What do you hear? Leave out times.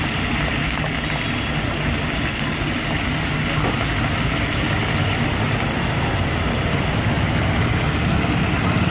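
Spinach and moong dal pakoras deep-frying in a kadhai of hot oil, a steady sizzle over a continuous low rumble.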